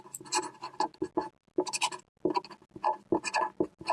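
Black felt-tip pen writing in cursive on a sheet of paper: faint, short scratchy strokes in an irregular run.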